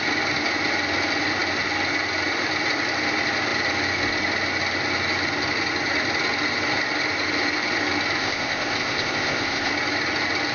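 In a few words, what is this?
milling machine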